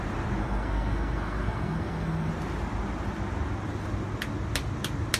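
Steady traffic noise in the background. Near the end come five quick, sharp taps from a small metal bracket being worked onto a wooden tool handle to hold it tight.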